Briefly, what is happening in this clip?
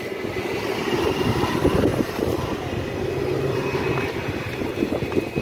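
Street traffic: cars and vans driving past close by, a steady mix of engine hum and tyre noise that rises and falls as they pass.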